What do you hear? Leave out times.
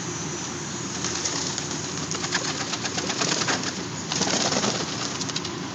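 A flock of domestic pigeons cooing.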